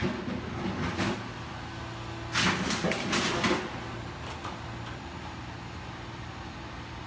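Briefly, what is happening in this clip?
Grab lorry's diesel engine running steadily while its crane-mounted clamshell grab picks up rubble.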